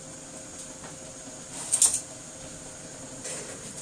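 Pan of water heating on a gas stove: a steady low hiss, broken about two seconds in by one short, sharp clink of metal tongs against the pan, with a fainter one later.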